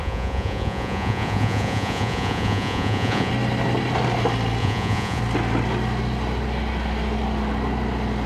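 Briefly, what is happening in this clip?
Kobelco crawler excavator's diesel engine running under working load, its note shifting as the hydraulics swing and dig.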